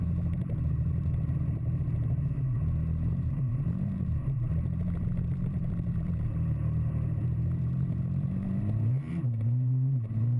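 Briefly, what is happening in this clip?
Dirt bike engine running hard under the rider on a sandy trail.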